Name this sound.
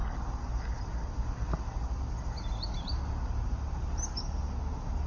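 bird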